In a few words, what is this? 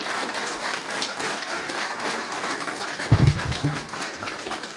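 applause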